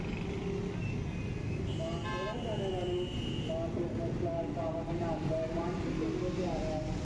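Busy street traffic: a steady rumble of engines, with vehicle horns honking and a long high-pitched toot from about one and a half to three and a half seconds in.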